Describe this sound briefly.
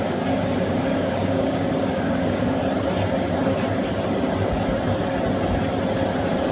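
Steady machine hum with an even hiss underneath, unchanging throughout.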